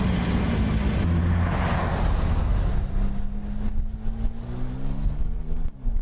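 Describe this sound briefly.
Car engine accelerating, heard from inside the cabin in a road tunnel.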